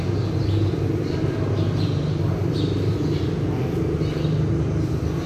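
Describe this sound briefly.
Steady low background rumble.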